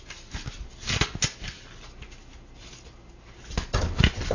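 Tarot cards being handled and laid out on a table: papery slides and sharp taps, in a cluster about a second in and another near the end.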